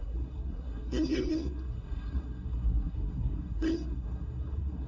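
Vehicle horn honking twice, a blast of about half a second and then a shorter one about two and a half seconds later, over the steady low rumble of a vehicle on the move.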